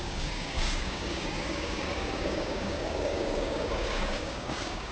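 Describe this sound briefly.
Wire shopping cart rolling over a concrete floor, its wheels and basket rumbling and rattling steadily.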